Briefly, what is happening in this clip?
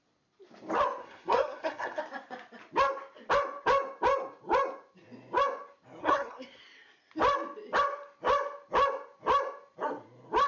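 A spaniel barking repeatedly at a light-up snowman ornament: a bark or two, a short pause.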